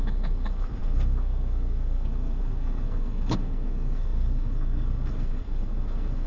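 Ford Bronco engine and drivetrain rumbling steadily as it crawls down a muddy off-road trail, heard from inside the cab. There is a single sharp knock about three and a half seconds in.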